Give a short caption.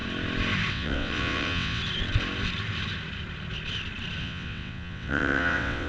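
Suzuki RM-Z250 motocross bike's single-cylinder four-stroke engine revving up and down repeatedly as it is ridden over the track.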